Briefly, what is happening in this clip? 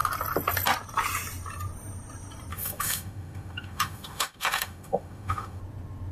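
Plastic clicks and clatter of a portable DVD player's disc lid being opened and the disc handled.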